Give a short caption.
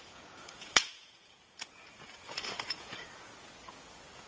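Freshly lit campfire kindling crackling, with scattered sharp pops and snaps as the sticks catch.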